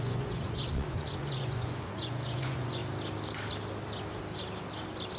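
A bird chirping continuously in a quick series of short high notes, about three or four a second, over a steady low hum. A single brief click comes about three and a half seconds in.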